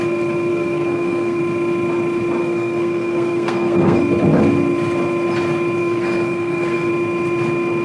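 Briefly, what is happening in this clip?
An electric leather-working machine runs with a steady hum, broken by three brief knocks.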